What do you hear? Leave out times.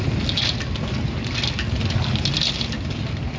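Cockles in their shells tipped into a hot wok of sauce and stirred with a metal ladle.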